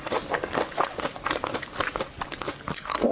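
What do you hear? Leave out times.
Close-miked biting and chewing of a sauce-coated fried chicken drumstick.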